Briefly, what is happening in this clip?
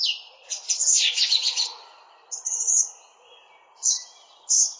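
Small birds chirping and twittering in quick, high calls and short trills, many calls overlapping.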